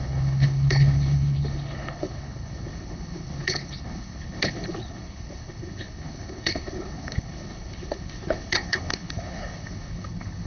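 Side cutters snipping through the insulated wires of a motorcycle wiring loom one at a time, several sharp snips a second or more apart. A low hum dies away in the first two seconds.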